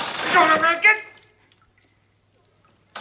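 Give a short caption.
A man's wordless vocal sounds.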